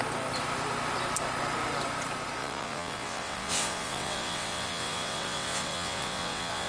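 A steady low engine rumble, like a motor vehicle idling, with one short sharp noise about three and a half seconds in.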